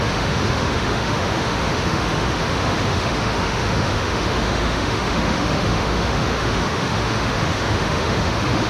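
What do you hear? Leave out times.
Shallow rocky stream rushing steadily over a small rapid.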